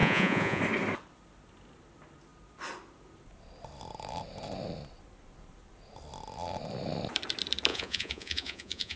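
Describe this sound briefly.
A man snoring in several long breaths.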